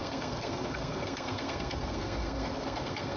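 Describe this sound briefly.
Light scattered clicks and taps of a soldering iron and the opened plastic Bluetooth speaker case being handled.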